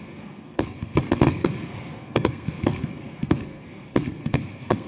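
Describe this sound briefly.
Fireworks going off: aerial shells bursting in a steady run of sharp bangs, often several in quick succession, spread irregularly through the whole stretch.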